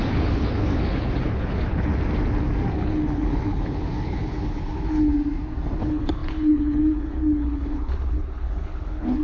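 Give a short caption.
Wind rushing over the handlebar-mounted camera's microphone while riding a personal electric vehicle along a road at speed.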